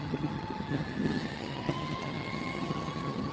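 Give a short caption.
Traxxas Spartan RC speedboat's brushless electric motor whining at speed.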